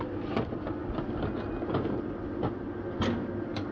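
Shop-floor noise: a steady hum with about six sharp, irregular clacks and rattles.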